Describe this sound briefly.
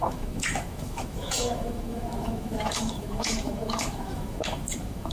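Close-up chewing and wet mouth sounds of a person eating bamboo-shoot curry, with scattered short clicks and smacks.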